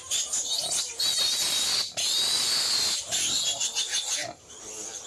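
Native pigs squealing in repeated high-pitched bursts. The longest squeal comes about half a second in and lasts about two seconds, followed by shorter ones.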